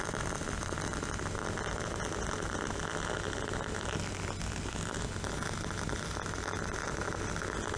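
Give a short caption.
Single-ply wooden candle wick burning, crackling with many small, irregular pops and ticks.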